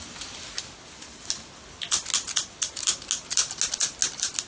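A quick, irregular run of sharp clicks, about five or six a second, starting about two seconds in: noise made to catch a cat's attention.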